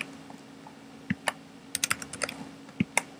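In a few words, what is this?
keyboard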